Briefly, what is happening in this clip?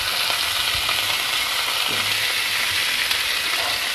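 Pork ribs and onion wedges frying on a hot flat iron griddle: a steady sizzle.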